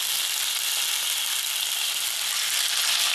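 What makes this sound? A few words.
frying chicken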